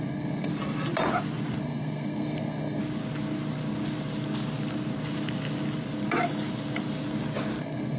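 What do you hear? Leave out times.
Egg omelette cooking in a nonstick frying pan: faint sizzling over a steady low hum, with a few sharp knocks as it is worked and rolled.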